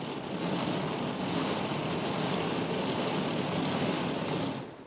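Hand-cranked garabō, the Japanese cotton-spinning machine of the Meiji era, clattering with its loud, steady 'gara-gara' rattle as its handwheel is turned; the rattle dies away near the end.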